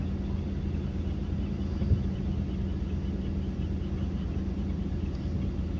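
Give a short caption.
Distant fireworks shells bursting.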